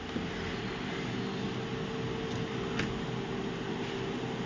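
A steady machine hum with a held tone, and one light click about three seconds in.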